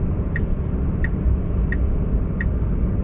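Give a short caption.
Car driving in city traffic.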